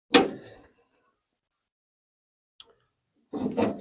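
A single sharp knock against the car door about a third of a second in, then near silence. Near the end a fingers-on-metal scraping and rubbing starts as a hand works grease into the window track inside the door.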